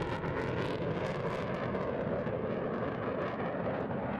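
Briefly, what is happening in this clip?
Mitsubishi F-15J fighter flying display manoeuvres overhead: loud, continuous jet noise from its twin turbofan engines.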